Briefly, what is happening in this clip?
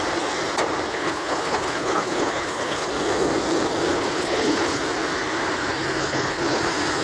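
Steady hiss of rain and car tyres on a wet road as traffic passes.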